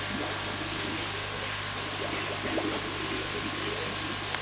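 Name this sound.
running water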